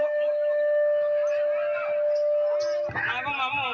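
A steady high tone, typical of microphone feedback through a PA system, rings over faint voices and cuts off about three seconds in as a loud voice comes in over the PA.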